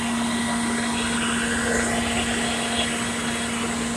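Fire engine running steadily at the scene, driving its pump to feed a hose line: a constant, even drone with one unchanging tone.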